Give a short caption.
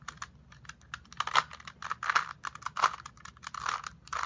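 Rubik's cube being turned rapidly by hand: quick runs of plastic clicking and clacking as the layers twist.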